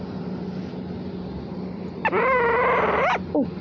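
A tiny puppy whining: one long, wavering cry about two seconds in, then a brief squeak just before the end.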